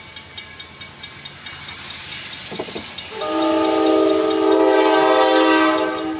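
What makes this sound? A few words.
train horn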